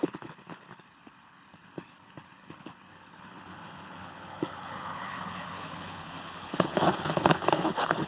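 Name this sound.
rustle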